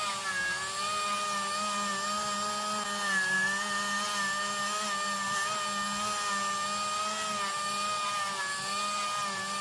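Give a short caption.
Small handheld electric rotary tool running continuously, its motor whine wavering slightly in pitch.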